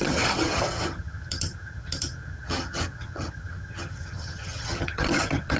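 Scattered light clicks and knocks over a steady low room hum: one sharp click just after the start, a few faint clicks in the middle, and a cluster of louder clicks near the end.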